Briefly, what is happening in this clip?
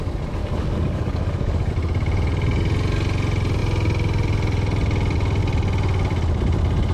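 The engine of a small vehicle runs steadily as it travels along a road, under a low wind rumble on the microphone.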